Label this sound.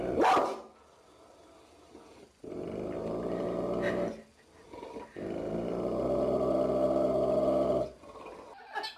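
dog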